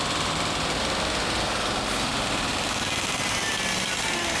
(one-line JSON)
{"title": "Ln., Guangfu S. Rd., Da’an Dist. - Construction Sound", "date": "2011-06-16 15:49:00", "description": "Construction Sound, traffic sound\nZoom H4n + Rode NT4", "latitude": "25.04", "longitude": "121.56", "altitude": "14", "timezone": "Asia/Taipei"}